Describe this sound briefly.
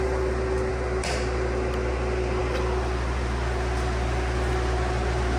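A bundle of 1/8-inch 7018 stick electrodes burning at 800 amps.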